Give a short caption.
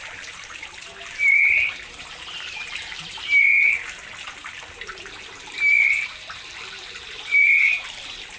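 Songbird nestlings giving begging calls to be fed.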